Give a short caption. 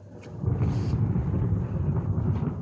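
Thunder.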